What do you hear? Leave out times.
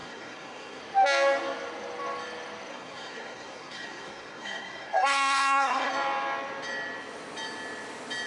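Florida East Coast diesel locomotive's air horn blowing three blasts for a grade crossing, the third held longest.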